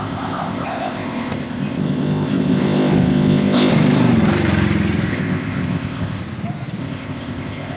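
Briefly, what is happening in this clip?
A motor vehicle passing close by on the street.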